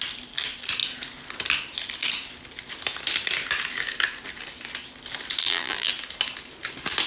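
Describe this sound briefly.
Waste Cricut Smart Vinyl being peeled (weeded) off its backing from around a cut design, a quiet, irregular run of crackles and crinkles as the vinyl lifts away and bunches up in the hand.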